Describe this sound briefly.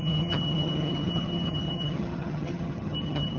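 Steady low rumble inside an Airbus A320 cabin during boarding, with a few light knocks.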